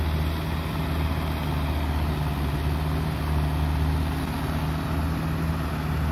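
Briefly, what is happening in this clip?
Diesel farm tractor engine running steadily under load while it pulls a tiller through a wet paddy field.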